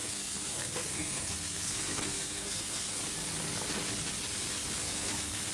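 A steady, even hiss of noise, with a few faint steady tones underneath.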